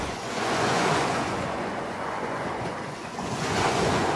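Sea surf washing, swelling about a second in and again near the end.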